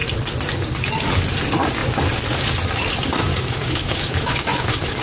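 Potato chunks frying in hot oil in a kadai: a steady sizzle with scattered crackles. A metal spatula clicks and scrapes against the pan as the pieces are turned.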